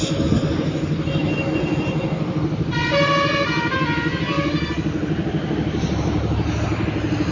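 A vehicle horn sounds for about two seconds near the middle, its pitch shifting in steps, over the steady rumble of heavy truck engines and highway traffic.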